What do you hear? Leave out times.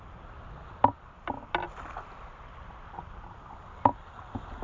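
Lake water sloshing and splashing around people wading waist-deep, with many sharp, irregular splashes as a cast net is hauled in and gathered up out of the water.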